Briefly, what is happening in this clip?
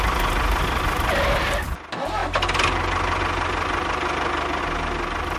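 Tractor engine running steadily.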